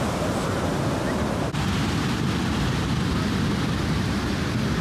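Heavy ocean surf breaking close by, a steady rushing noise, with a momentary drop-out about one and a half seconds in.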